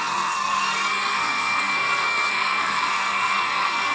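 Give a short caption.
Blow dryer running steadily: an even rushing blow with a faint steady whine over it.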